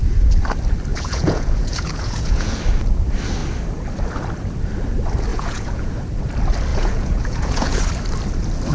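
Water sloshing and splashing as a mesh fishing sieve is worked through shallow muddy creek water, with wind rumbling on the microphone.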